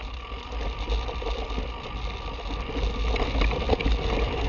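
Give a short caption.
Mountain bike riding fast down a dirt and rocky forest trail: wind buffeting the handlebar-mounted camera's microphone, with the rattle and knocks of the bike over the ground.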